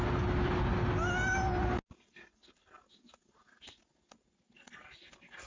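A cat meowing twice, short arched calls about two seconds apart, over a steady background hiss and hum. The sound cuts off suddenly about one and a half seconds in, leaving near silence with faint soft taps.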